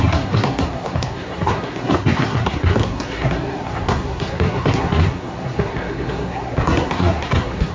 A group of tap dancers were practising in the rotunda. They stood in a circle and took turns to improvise, while a bubble man made huge bubbles nearby that children tried to burst.